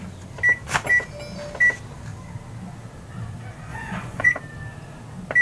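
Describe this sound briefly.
Control-panel beeps of a Sharp top-load automatic washing machine as it is switched on and its buttons pressed: six short, high beeps of the same pitch at uneven intervals.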